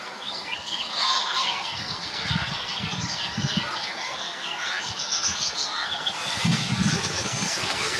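Small songbirds chirping and singing, with a quick run of about six high notes around four and a half seconds in. Irregular low thumps sound underneath, the loudest a little before the end.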